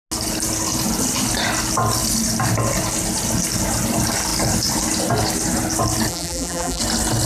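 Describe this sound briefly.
Sugar and glucose syrup boiling in a stainless steel saucepan, a faint steady bubbling hiss, with scattered light taps and scrapes of a wooden spatula stirring it. The syrup is being boiled down to thicken for hard candy. It starts after a brief gap of silence.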